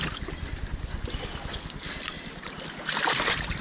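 Wind rumbling on the microphone over water sloshing and dribbling in a shallow rock pool as wet kelp and stones are handled. A sharp click comes a little after two seconds in, then a brief, louder splash about three seconds in.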